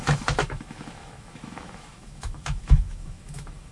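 Irregular light knocks and taps as craft supplies are handled on a desk, a few in the first second and more about two and a half seconds in, the loudest near three seconds.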